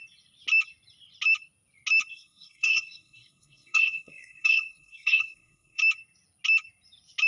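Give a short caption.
Grey francolin calling.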